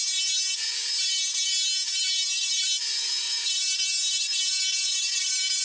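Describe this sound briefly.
Floor sander running on old Douglas fir floorboards: a steady high-pitched motor whine over sanding noise.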